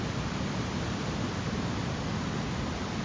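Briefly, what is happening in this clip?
Steady roar of a large river waterfall and whitewater rapids, a dense rushing noise heaviest in the low end.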